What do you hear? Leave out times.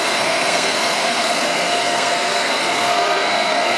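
Twin-die blown film extrusion line running: a steady, loud rush of motors and cooling-air blowers with a constant high whine over it.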